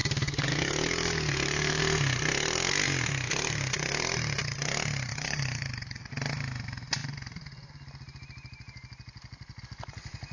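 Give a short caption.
Dirt bike engine revving hard.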